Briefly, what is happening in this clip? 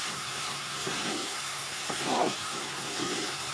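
Cooked rice frying in a metal wok with a steady sizzle.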